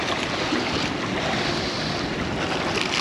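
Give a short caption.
Steady wind buffeting the microphone, with sea surf washing against the rocks of a jetty.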